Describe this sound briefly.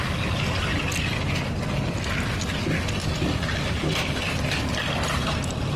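Continuous light clicking and rattling of LEGO plastic parts.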